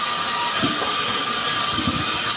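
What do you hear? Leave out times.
Sawmill band saw running steadily while it cuts small sengon logs: a constant high-pitched whine over a hiss, with occasional light knocks.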